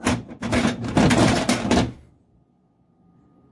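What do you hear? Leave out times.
Hard plastic knocks, bumps and scraping as a small Epson all-in-one printer is handled and set on the glass of a larger multifunction copier, in irregular bursts with short pauses.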